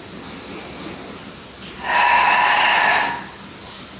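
A person's forceful, breathy exhalation through the mouth, about two seconds in and lasting over a second: the Pilates out-breath taken on the effort of a seated oblique twist.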